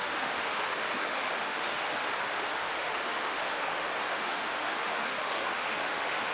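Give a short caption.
Mountain creek running water: a steady, unchanging babble and rush with fine splashy detail throughout.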